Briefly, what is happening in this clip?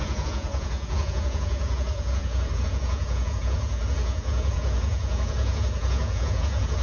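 Chevrolet S10's swapped-in 5.3-litre LS V8 running at idle as the truck is backed out of the garage, a steady low rumble.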